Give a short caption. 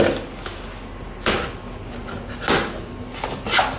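Hands handling a cardboard toy box.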